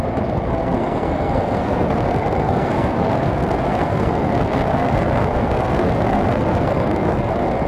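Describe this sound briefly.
Suzuki GT550J motorcycle under way at road speed. Its air-cooled two-stroke three-cylinder engine is largely buried in a loud, steady rush of wind on the microphone.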